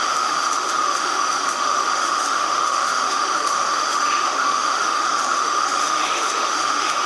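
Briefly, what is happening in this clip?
Microcut BNC-6500 heavy-duty flat-bed lathe running with a long metal workpiece spinning, a loud steady machining noise with a high whine over a hiss and scattered faint ticks.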